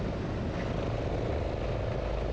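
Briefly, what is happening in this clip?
KTM 1290 Super Adventure's V-twin engine running as the motorcycle travels along the road, heavily mixed with wind rushing over the microphone.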